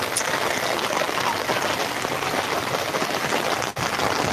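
Rain falling steadily, a dense even patter of drops on the ground and on the phone, with a momentary dropout near the end.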